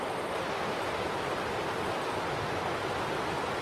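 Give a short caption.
Steady rushing of earth and rock pouring down a collapsing cliff face in a landslide, easing a little as it goes on.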